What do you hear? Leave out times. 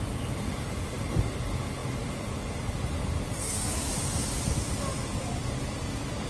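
Sydney Trains Millennium (M-set) double-deck electric train departing.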